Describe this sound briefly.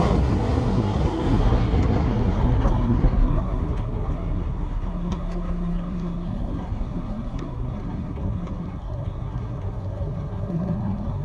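Subaru BRZ's flat-four engine at speed on an autocross run.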